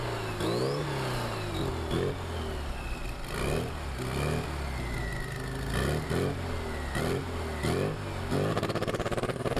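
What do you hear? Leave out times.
Turbocharged air-cooled VW Beetle flat-four accelerating hard through the gears, the engine note climbing and dropping with each shift, with a turbo whistle that rises to a high, steady whine.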